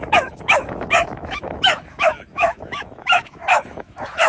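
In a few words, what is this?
dog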